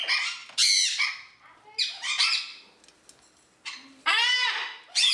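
Amazon parrot squawking: about six short, harsh calls in quick succession, with a brief pause a little past the middle.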